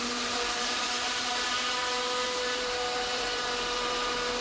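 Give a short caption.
Self-propelled forage harvester chopping maize and blowing it into a trailer, with a tractor's engine running alongside. It makes a steady machine drone with a high, steady whine, and a deeper engine rumble swells and fades a few times.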